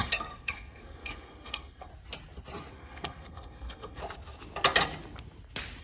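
Scattered clicks and light knocks of metal parts being handled and fitted together: the aluminium profile rail and steel plate of a table-saw milling-table attachment. A cluster of louder knocks comes about four and a half seconds in, with another single knock just before the end.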